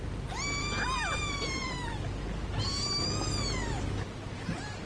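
Newborn British Shorthair kittens mewing: two long, high-pitched cries of about a second and a half each. A second kitten's shorter cry briefly overlaps the first.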